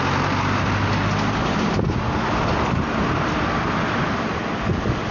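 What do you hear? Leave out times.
Road traffic passing close by: cars' tyre and engine noise swelling as a vehicle goes past.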